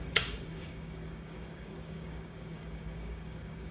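Bench power supply feeding the MHD thruster's electrodes: a single sharp click of its switch a moment in, then a steady low hum.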